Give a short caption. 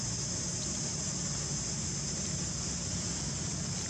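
Steady high-pitched drone of an insect chorus that swells slightly a few times, over a low background rumble, with a few faint ticks.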